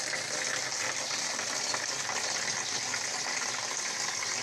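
Steady stream of water pouring from an outdoor brass tap into the opening of a white plastic container, splashing as it fills.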